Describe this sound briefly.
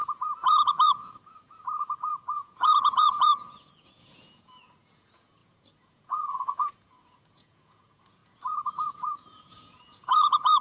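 Zebra doves (perkutut) cooing and answering one another.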